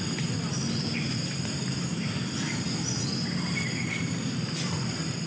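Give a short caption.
Wetland ambience: insects, crickets among them, chirping in a steady high-pitched drone with a fast pulsing note, over a steady low rumble, with a few short chirps scattered through.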